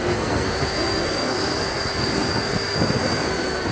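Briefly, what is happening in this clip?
Freewing Hawk's 70 mm electric ducted fan whining in flight under a steady rush of airflow noise.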